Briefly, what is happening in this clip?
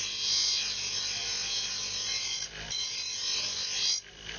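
Steel knife blade being ground against a spinning abrasive wheel on a bench grinder: a loud, steady high hiss of steel on the wheel over the motor's hum.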